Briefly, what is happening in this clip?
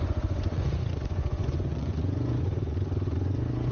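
Single-cylinder Husqvarna 701 adventure motorcycle engine running under throttle on a dirt trail, its pitch stepping up and down as the rider changes speed and gears.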